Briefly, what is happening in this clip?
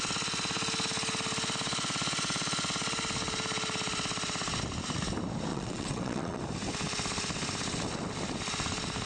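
1947 Clifford Mk1 two-wheeled tractor's J.A.P. engine running steadily under load while it pulls a plough through the soil, a loud, rapid and even firing beat.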